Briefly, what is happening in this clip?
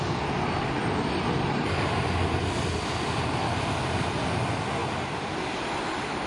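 Antonov An-12 turboprop engines running loud and steady, a dense drone with a low hum underneath.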